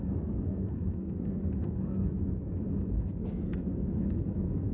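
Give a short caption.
Airbus A321neo's Pratt & Whitney PW1100G geared turbofan engines heard inside the cabin, spooling up for takeoff.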